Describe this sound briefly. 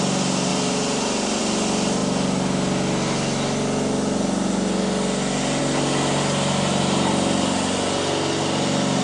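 Air compressor running steadily, with a wavering motor hum and a high hiss of air that grows louder for stretches and eases again.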